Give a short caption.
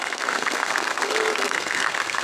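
Audience applauding steadily, with a few voices calling out over the clapping a couple of times.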